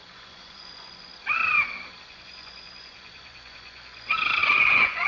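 Two short, high animal calls: one about one and a half seconds in that falls slightly in pitch, and a longer, rapidly pulsing trill near the end, over a faint steady low hum.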